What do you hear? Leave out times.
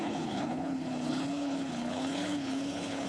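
Lifted Ford pickup's engine running hard at high revs as the truck churns through a deep mud pit.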